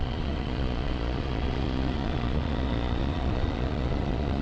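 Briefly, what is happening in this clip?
BMW F700GS parallel-twin engine running under way, mixed with wind and road noise.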